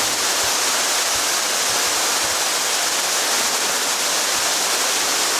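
Underground waterfall inside a cave, falling water making a steady, even rush.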